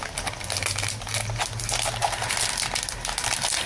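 Paper and plastic packaging rustling and crinkling as craft supplies are handled, in short irregular crackles, over a faint low hum.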